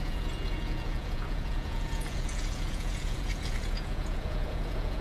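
Kobelco hydraulic excavator's diesel engine running steadily as the bucket digs, with a scattered clatter of stones and soil from about one and a half seconds in.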